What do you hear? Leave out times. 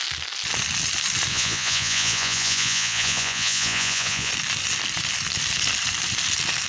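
Chipolata sausages sizzling in a metal pan on campfire embers, with the wood fire crackling: a dense, steady sizzle full of fine crackles.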